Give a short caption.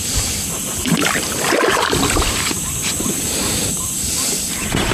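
Fishing kayak on the water: water sloshing and splashing around the hull, with a few knocks and rustles from gear being handled.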